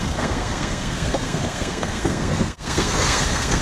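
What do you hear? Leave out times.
Wind buffeting the microphone over the rush and slap of choppy water along the hulls of a Hobie catamaran sailing fast.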